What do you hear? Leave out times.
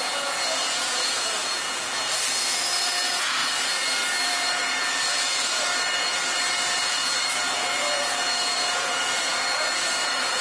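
Steady hiss and hum inside an Eizan Electric Railway Deo 700 series railcar.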